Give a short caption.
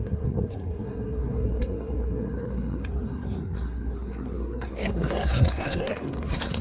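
A plastic fork and a styrofoam takeout box being handled.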